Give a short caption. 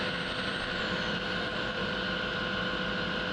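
Vertical milling machine running.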